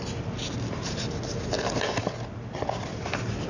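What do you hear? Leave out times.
Hands handling a Belfoca folding roll-film camera: irregular clicks, knocks and rubbing from its metal body, back door and fittings.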